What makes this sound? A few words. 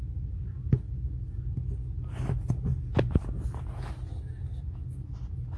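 rustling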